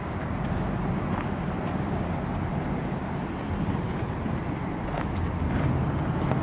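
Steady low rumble of road traffic, with a few faint footsteps on the dirt path.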